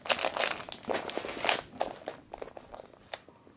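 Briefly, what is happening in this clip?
Clear plastic bags around two cross-stitch kits crinkling and crackling as they are handled and moved apart.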